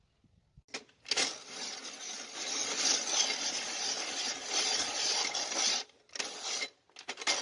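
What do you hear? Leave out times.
Hand-cranked cast-iron ice shaving machine grating a block of ice against its turning blade, shaving it into snow-like ice.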